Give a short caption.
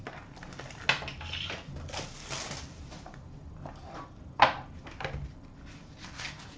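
Hands handling and opening a boxed hockey card set: irregular clicks and knocks of cardboard and packaging, with a few longer rustling stretches.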